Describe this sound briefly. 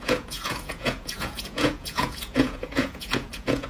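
Close-miked chewing of hard crushed ice.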